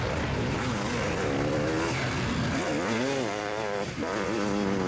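Sidecarcross racing outfits' engines revving hard, their pitch rising and falling with the throttle over the course, with a brief drop in throttle about four seconds in.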